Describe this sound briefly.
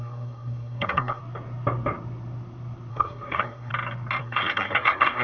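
Ratchet chain binder being cranked to tighten a tie-down chain over a bulldozer blade.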